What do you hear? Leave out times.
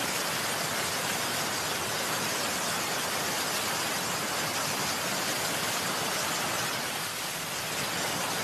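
Steady heavy rain.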